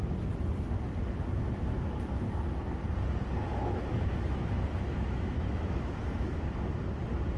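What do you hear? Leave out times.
JR West 225-series electric train running at speed, heard from inside its motor car: a steady rumble of wheels on rail. Several louder clattering strokes from the track come through now and then.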